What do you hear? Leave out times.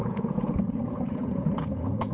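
Pool water heard through an underwater camera's microphone during underwater hockey play: a continuous muffled rumble and gurgle, with frequent sharp clicks and knocks scattered through it.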